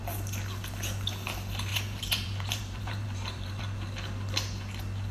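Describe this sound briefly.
Close-miked eating of king crab legs: irregular wet biting, sucking and chewing sounds as the meat is pulled from the shell.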